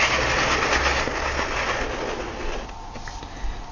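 Pen nib drawing on paper around a plastic circle stencil: a steady hiss that fades away about two and a half seconds in.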